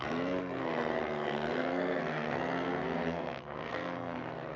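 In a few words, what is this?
snowmobile engine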